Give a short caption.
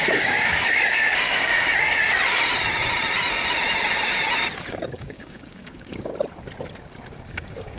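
Electric car polishers with foam pads whining steadily as they buff fresh paint on the bodywork. The whine drops off and picks up again a few times.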